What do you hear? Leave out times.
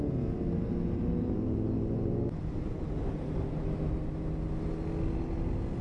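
Motorcycle engine under acceleration, its pitch rising steadily as the revs climb.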